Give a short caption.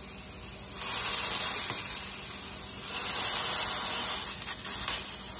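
Ground-beef hamburger patty frying in a nonstick skillet, its sizzle surging in several bursts as it is pressed flat with a spatula.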